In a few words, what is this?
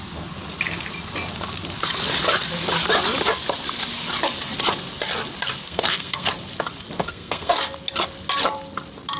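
frying egg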